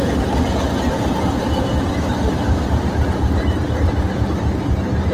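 Freight train of open wagons rolling past on the new East Coast Rail Link track: a steady low rumble of wheels and running gear.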